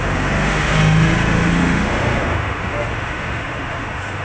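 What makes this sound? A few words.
vehicle engine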